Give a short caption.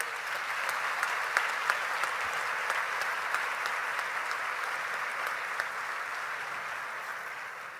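A large auditorium audience applauding.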